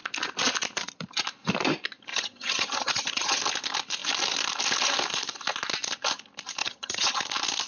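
Clear plastic packaging being handled and torn open, with irregular crinkling and crackling throughout.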